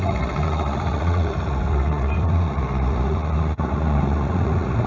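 Steady low rumble of engines and traffic heard from inside a stopped car's cabin, with one brief click about three and a half seconds in.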